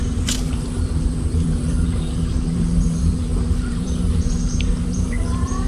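Rural outdoor ambience: a few faint bird chirps and light ticking over a steady low hum and rumble.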